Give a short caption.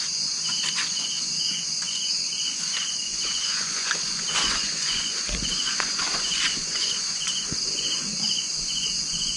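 Night insect chorus: a steady high-pitched drone of insects.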